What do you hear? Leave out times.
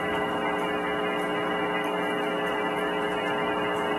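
A steady, unchanging hum made of many sustained tones, with no rhythm and no events.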